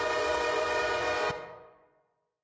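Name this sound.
goal horn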